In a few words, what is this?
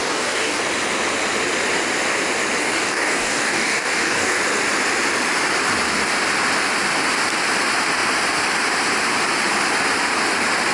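flowing water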